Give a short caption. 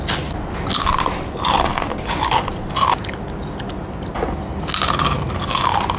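Close-up chewing and crunching of crispy salted egg peyek crackers, with irregular sharp crunches spread across the whole stretch.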